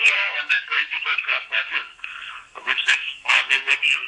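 Speech only: one voice talking, thin and narrow-sounding as if over a telephone line.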